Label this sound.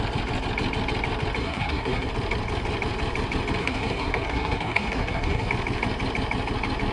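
power tiller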